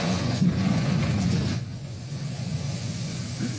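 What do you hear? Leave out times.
Lightning striking open water close by.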